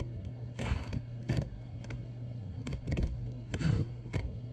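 A dirty BMW 528i cabin air filter being pulled out of its housing under the passenger footwell: its frame scrapes and rustles against the housing in several short bursts, over a steady low hum.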